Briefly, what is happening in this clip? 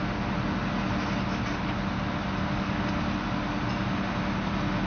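Heavy potato-harvesting machinery running steadily with a strong low engine hum.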